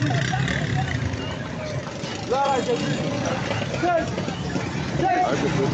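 Street market ambience: scattered voices of people nearby over the steady running of motorcycle engines.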